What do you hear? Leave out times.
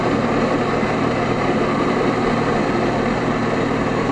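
Jet ski engine running steadily at a constant pitch, pumping water through the hose to a flyboard, with the rush of the board's water jets and spray.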